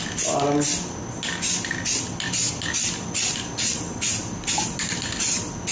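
Aerosol spray-paint can of primer hissing in short bursts, about two a second, as quick passes are sprayed across an airsoft gun.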